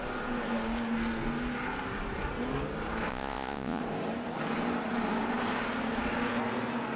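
Several street stock race cars' engines running together as they lap the track, overlapping engine notes rising and falling as the cars accelerate and pass.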